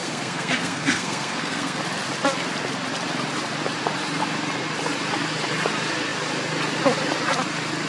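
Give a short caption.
Steady outdoor background hiss with a faint low hum, broken by a few short rustles and clicks.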